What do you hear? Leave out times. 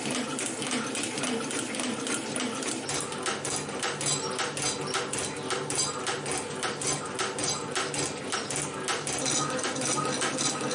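Metal shaper running, its ram stroking back and forth as the cutting tool planes a metal workpiece: a steady machine hum with a regular clicking from the strokes.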